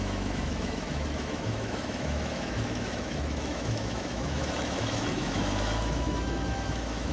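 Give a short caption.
Vintage crawler tractor's engine idling steadily.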